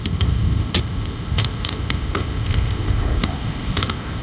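Wood fire crackling, with sharp irregular pops scattered through, over a low rumble of wind on the microphone.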